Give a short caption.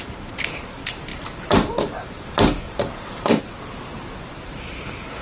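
Hard plastic clicks and taps from a Playmobil toy cannon and its small parts being handled and loaded.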